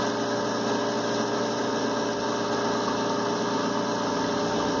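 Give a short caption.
Tramp oil separator running steadily: its centrifuge spins at around 10,000 RPM while the suction motor draws coolant.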